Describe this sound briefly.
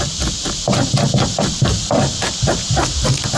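A knife blade scraping scales off a bluegill on a plastic cutting board, in quick irregular strokes. A steady chorus of insects runs underneath.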